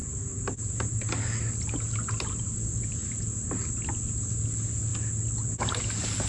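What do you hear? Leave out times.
Fishing from a kayak: scattered light clicks and knocks of the hull and tackle over a steady low hum.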